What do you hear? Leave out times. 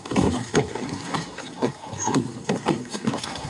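Oars of a rowing boat being pulled.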